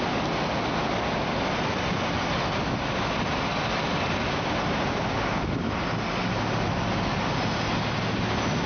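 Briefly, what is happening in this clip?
Heavy road traffic on a city highway.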